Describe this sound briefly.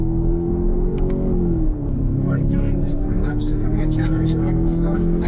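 Skoda Octavia RS 245's turbocharged four-cylinder engine pulling hard on track, heard from inside the cabin over a low road rumble.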